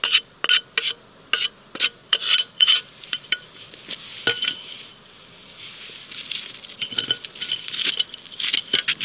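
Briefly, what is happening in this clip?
Hand grinding or grating of toppings over a plate of pasta.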